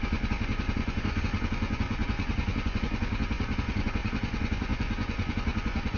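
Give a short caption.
ATV engine idling steadily, with an even low pulse.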